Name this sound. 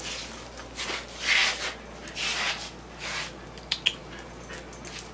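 dog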